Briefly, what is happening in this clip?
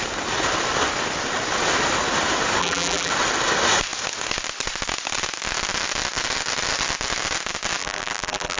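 NICO Feuertonne firework fountain, a three-fountain battery, burning.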